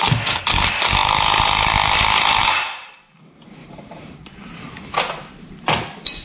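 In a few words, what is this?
impact wrench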